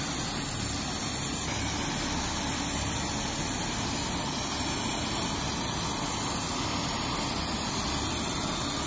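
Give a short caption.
A gas heating torch burning steadily with an even rushing noise, preheating thick steel plate to about 150–180 °C before welding.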